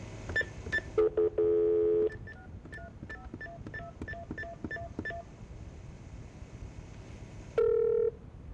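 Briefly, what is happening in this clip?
Touch-tone (DTMF) dialling heard over a telephone line. Line hiss comes first.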